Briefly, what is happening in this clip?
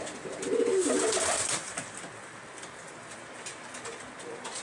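Domestic pigeons cooing over and over, one low gliding coo after another.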